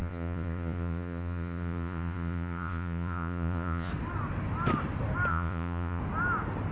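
Crows cawing, a string of short, repeated caws starting about three seconds in, over a steady low outdoor rumble. A single sharp knock stands out about five seconds in.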